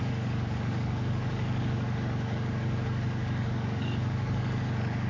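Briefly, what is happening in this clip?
Suzuki Esteem 1.3 engine idling steadily, its fan belt running while candle wax is rubbed onto it to cure a belt squeal.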